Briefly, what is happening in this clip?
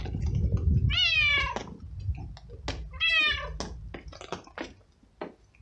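Stray tabby cat meowing very loudly and over and over, each meow a falling cry.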